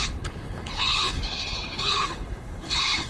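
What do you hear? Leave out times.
Goats bleating, about seven short, quavering calls from several animals, one after another.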